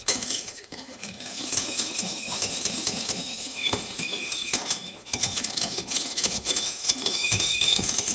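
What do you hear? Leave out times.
Wire balloon whisk beating cream and sugar in a stainless steel saucepan, its wires rapidly scraping and ticking against the pan.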